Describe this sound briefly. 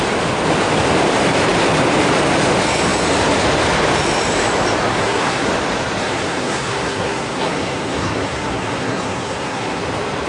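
Autorack cars of a freight train rolling past: a steady, loud noise of steel wheels on the rails.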